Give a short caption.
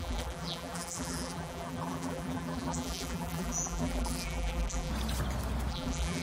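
Small birds chirping now and then over a steady low outdoor rumble.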